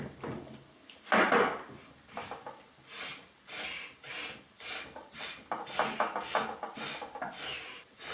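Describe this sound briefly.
Hand work with tools and metal parts: irregular clicks, knocks and rubbing.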